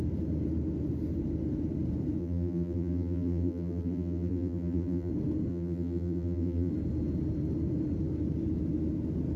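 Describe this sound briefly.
Steady low rumble inside the cabin of a Boeing 737-800 climbing after take-off: its CFM56-7B engines at climb power and the rushing airflow over the fuselage, unchanging in level throughout.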